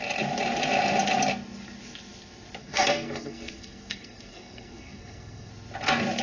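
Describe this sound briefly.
7x16 mini lathe running under power with the half nut engaged, the spindle and leadscrew driving the carriage for a single-point thread-cutting pass.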